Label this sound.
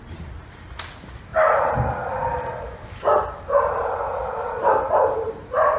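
dog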